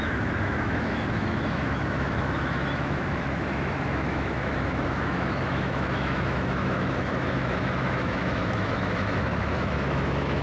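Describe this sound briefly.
Distant engine drone.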